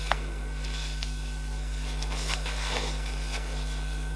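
Soft rustling of scuba crêpe fabric as a pair of trousers is held up and handled, with two light clicks about half a second and half a second in, over a steady low hum.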